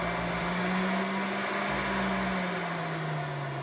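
Electric centrifugal juicer motor running steadily, with fruit pressed down its chute being spun into juice. Its whine drops in pitch over the last second or so.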